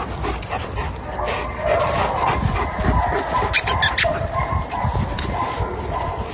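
Dog whining, with drawn-out high whines repeating from about a second in until near the end. A quick cluster of sharp clicks comes around three and a half seconds in.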